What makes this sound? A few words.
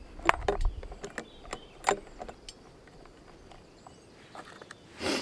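knocks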